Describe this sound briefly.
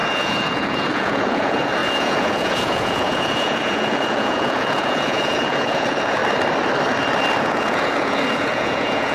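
A helicopter's rotor and turbine engine running loudly as it hovers low over the slope below.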